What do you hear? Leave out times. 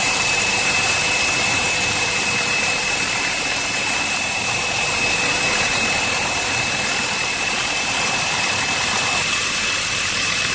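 Steady aircraft cabin noise, most likely a helicopter's engine and rotor: a constant high whine over an even rushing noise that does not change.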